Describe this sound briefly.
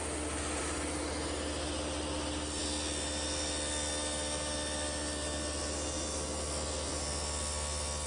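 A table saw with a stacked dado head cutter runs steadily as it cuts a 1/4-inch-deep dado across a mahogany plywood panel.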